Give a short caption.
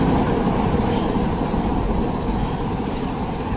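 Diesel shunting locomotive running light past at close range.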